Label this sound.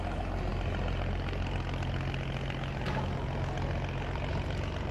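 engine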